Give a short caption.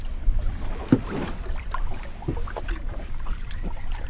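Water slapping and splashing irregularly against the hull of a small fishing boat, over a steady low rumble.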